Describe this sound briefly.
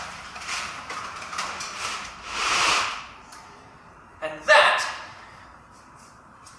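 Metal chainmail jingling and rattling in several bursts as the mail shirt is dragged off over the head.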